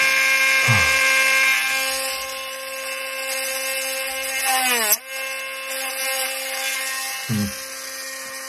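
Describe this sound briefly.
Small rotary tool running at high speed with a countersink bit cutting into a wooden fingerboard's drilled holes.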